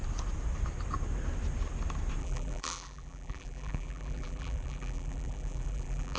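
Two sharp clicks of the metal snap on a leather holster's thumb-break strap, about three and a half seconds apart, with faint small ticks and rustle from the leather being handled in between.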